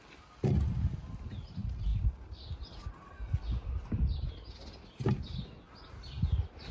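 Small birds chirping repeatedly in the background, with two sharp knocks about a second in and again about five seconds in.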